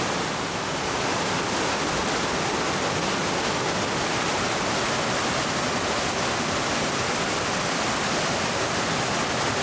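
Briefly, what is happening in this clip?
Steady rush of flowing river water and falling rain.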